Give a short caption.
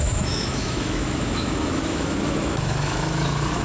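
Outdoor garden ambience: an uneven low rumble with a few faint, short high chirps from birds.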